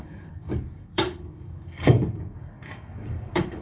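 Metal clanks and clicks from a car jack and jack stand being raised under the frame: about six separate knocks at uneven spacing, some with a short ring.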